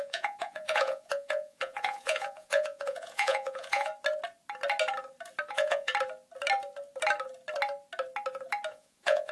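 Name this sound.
wind chime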